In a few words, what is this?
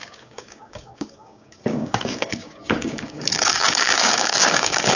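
foil wrapper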